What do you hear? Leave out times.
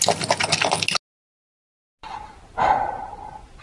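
Close-up mouth sounds of noodles being eaten: wet slurping and chewing with many small clicks.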